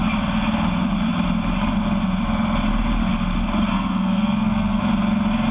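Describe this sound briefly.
Sandrail's engine running steadily at a cruise as the buggy drives along a sandy dirt track.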